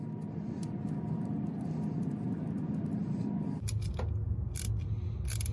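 Hand ratchet with a small socket clicking as it tightens the bolts on an automotive main fuse block, with light metallic clicks of the bolts being handled before it. A steady low rumble runs underneath.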